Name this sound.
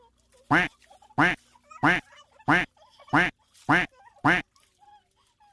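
bird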